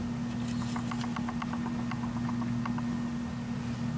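A hamster scrabbling through pelleted paper bedding: light, irregular ticks and rustles, busiest in the first three seconds, over a steady low hum.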